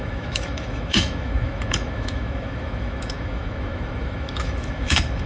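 Scattered sharp clicks and taps of small hard objects being handled: a loud click about a second in, a lighter one shortly after, and a quick run of three near the end.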